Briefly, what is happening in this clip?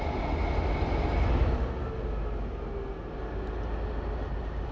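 TEP70 diesel-electric locomotive running light and pulling away.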